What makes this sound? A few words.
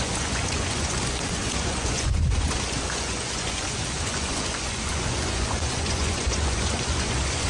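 rain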